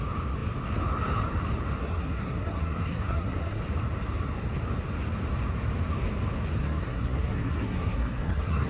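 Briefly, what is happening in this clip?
JR West 223 series electric train running fast, heard from the driver's cab: a steady rumble of wheels on rail and air rushing past.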